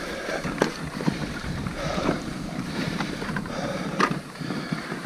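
Mountain bike rolling along a dirt trail: steady tyre and wind noise on the microphone, with a few sharp knocks and rattles from the bike, the loudest just past four seconds in.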